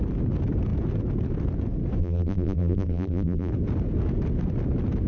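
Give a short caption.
Heavy wind rushing and buffeting over a body-mounted camera microphone while riding a Yamaha Aerox 155 scooter at speed, with its single-cylinder engine running underneath the wind noise.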